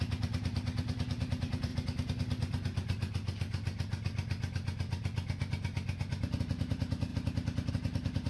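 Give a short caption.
1984 Honda Shadow 700 V-twin idling with a steady, even pulse while it fires on the rear cylinder only; the front cylinder is getting no spark, which the owner suspects is a bad coil igniter.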